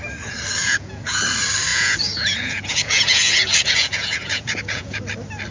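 A crowd of waterbirds calling, black-headed gulls and greylag geese among them: harsh squawks, two longer ones at first, then many short calls overlapping thickly from about two seconds in.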